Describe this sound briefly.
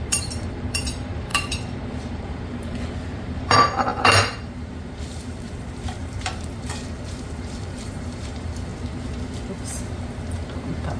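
Metal tongs clinking against a plate and a ceramic skillet as diced sausage is scraped into the pan.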